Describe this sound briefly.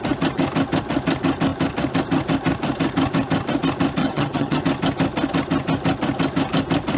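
Home embroidery machine stitching out a cross-stitch design on felt, its needle running at a fast, even clatter without a break.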